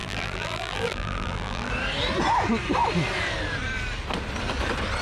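Radio-controlled truck's electric motor whining, its pitch rising and falling as it is throttled, over a low rumble. Two sharp knocks land near the end; the second is the loudest thing here.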